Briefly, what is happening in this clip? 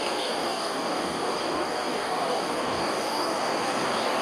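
Steady, high-pitched insect chorus over a constant background hiss, with a few faint ticks.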